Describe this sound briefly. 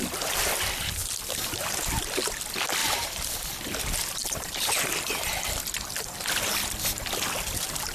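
Kayak paddle strokes.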